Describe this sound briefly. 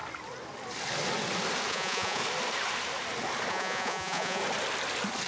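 Surf washing up onto a sandy beach, swelling and drawing back in waves.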